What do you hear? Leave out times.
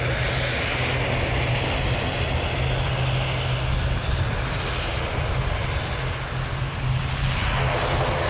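Boeing 737-800's twin CFM56-7B turbofan engines at takeoff thrust during the takeoff roll, loud and steady.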